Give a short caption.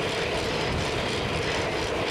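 Steady rush of wind and tyre noise from a bicycle riding along an asphalt street, with a constant hum underneath.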